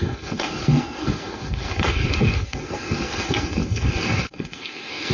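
Footsteps on a wooden boardwalk, a few irregular knocks over low handling rumble, cutting out abruptly near the end.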